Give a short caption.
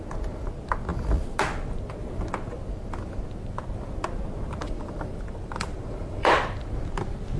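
Hands fitting a carbon fibre cover onto a car's front grille: faint, scattered sharp clicks and taps as the piece knocks and presses against the grille, with brief scratchy rustling in between.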